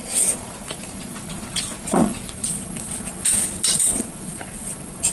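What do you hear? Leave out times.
Metal spoon scraping and clinking against a stainless steel plate of scrambled egg while eating.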